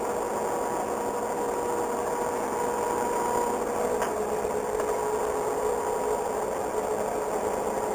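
BOMAG BW 213 DH padfoot roller's diesel engine running steadily, heard from inside the cab, with a steady whine over the drone as the roller drives over the compacted sand.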